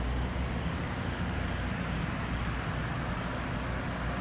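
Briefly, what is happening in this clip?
Armored police truck's engine running steadily.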